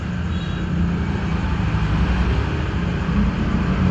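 Steady low rumble of a running engine, its hum wavering slightly in pitch under a constant hiss.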